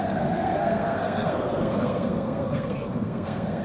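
Stadium ambience from the stands: indistinct voices over a steady hum that sinks slightly in pitch.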